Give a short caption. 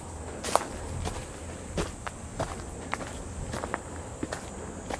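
Footsteps of a person walking at a steady pace up a dirt trail strewn with dry fallen leaves.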